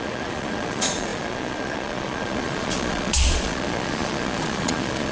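Screw cap of a plastic Coca-Cola bottle twisted open, releasing a short sharp hiss of carbonation gas just past the middle, after a fainter hiss about a second in. A steady background hum runs underneath.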